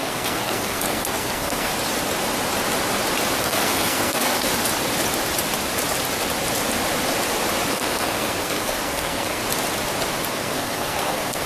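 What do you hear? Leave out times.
Light clicks and taps of bamboo skewers threaded with raw shrimp being handled and arranged in a woven bamboo basket, over a faint steady hiss.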